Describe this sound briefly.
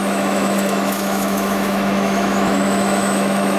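Industrial vacuum cleaner running steadily while its hose picks up flour dust: a constant hum and rushing noise, with a faint high whine that dips and rises in pitch several times. A few faint clicks come through.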